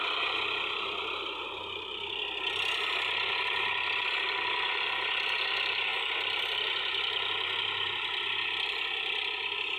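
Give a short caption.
Tractor engine running steadily as it works a flooded paddy field, growing slowly louder.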